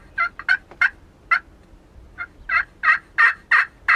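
Turkey yelping: a series of short, repeated yelps at about three a second, in two runs with a pause of nearly a second between them, the second run steady and slightly louder.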